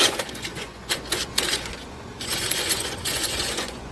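RC car moving off over gritty asphalt: crackling and clicking of its tyres and drivetrain, in a burst just after the start and a longer spell in the second half.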